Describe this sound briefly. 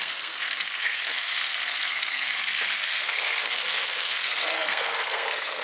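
Several battery-powered toy cars running around a flexible plastic track, their small electric motors whirring and their wheels clattering over the linked track pieces in a steady, continuous noise.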